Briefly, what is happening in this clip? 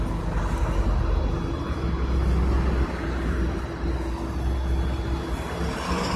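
City street traffic: a steady low rumble of cars and buses.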